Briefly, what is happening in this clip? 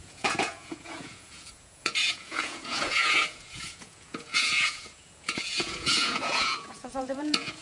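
Food stirred in a cooking pot, a quick series of scraping strokes.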